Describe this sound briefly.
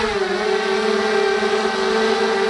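Motors and propellers of a small DIY 250 mm Y6 multirotor spinning up from standstill at takeoff: a sudden start.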